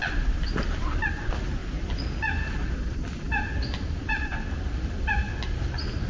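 A bird calling repeatedly in short notes, roughly one a second, each with several overtones. Faint footsteps sound on the path early on.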